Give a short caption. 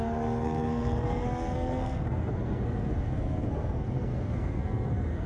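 Sport bike engine heard onboard, revving hard under acceleration with its pitch climbing.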